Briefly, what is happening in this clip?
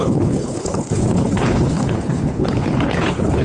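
Rumble of a vehicle moving along a road, with wind battering the microphone and a few light rattles.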